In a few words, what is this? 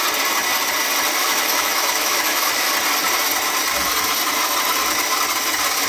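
toy washing machine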